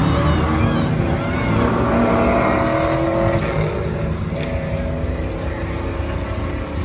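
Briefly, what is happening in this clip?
Cars, among them an MGB roadster, driving slowly past one after another with their engines running.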